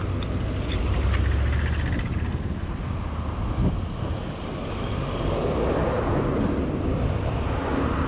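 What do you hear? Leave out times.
Road traffic heard from a moving bicycle: steady wind and road noise.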